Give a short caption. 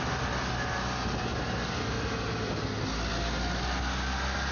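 Westwood ride-on mower's engine pulling away and accelerating hard.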